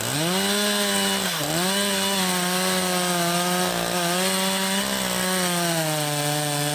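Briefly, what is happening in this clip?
Echo Timberwolf 59cc two-stroke chainsaw cutting into the trunk of a standing pine at full throttle, the engine's pitch dipping briefly and recovering several times as the chain loads up in the wood.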